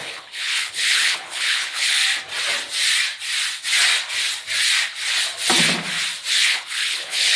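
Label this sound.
broom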